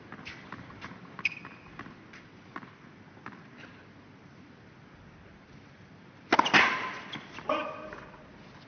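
A tennis ball bounced several times on an indoor hard court before a serve, faint single ticks. About six and a half seconds in comes a sharp, loud racket strike, the serve, followed a second later by a shorter second hit.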